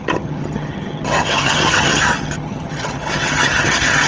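An epoxy resin domino being wet-sanded by hand on 400-grit sandpaper in a circular motion: a gritty rubbing that starts about a second in, breaks off briefly, and carries on. A single sharp click comes just before the rubbing starts.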